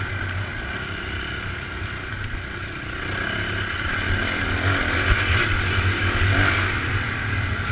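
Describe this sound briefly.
Dirt bike engine running steadily while riding a trail, heard from the rider's helmet camera.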